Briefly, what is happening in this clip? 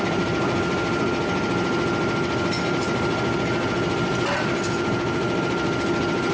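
Steady drone of forge-shop machinery with a constant high whine, and a few light metallic clinks as tongs handle a red-hot steel flange forging.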